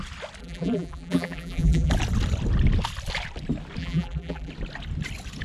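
Wind buffeting the microphone in gusts, with water splashing as a small hooked fish flaps at the surface beside a kayak.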